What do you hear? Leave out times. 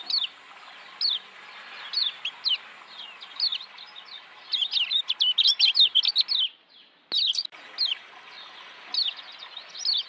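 Kecial kuning (yellow white-eye, Zosterops) giving rapid 'ciak' chirps, each a short falling note, in quick bursts over a steady rush of running water.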